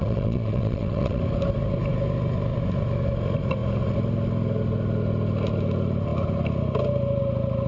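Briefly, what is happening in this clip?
Cruiser motorcycle engine running under way.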